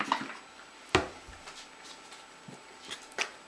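A few sharp clicks and knocks of a plate and cutlery being handled at a table, the loudest a dull knock about half a second in.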